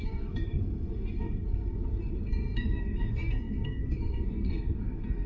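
Light, irregular chiming pings, like small bells tinkling, over a steady low rumble.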